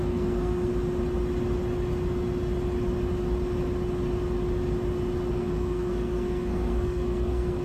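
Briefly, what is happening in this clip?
Steady hum inside a Hankai Tramway 701-type tram: one constant tone over a low rumble.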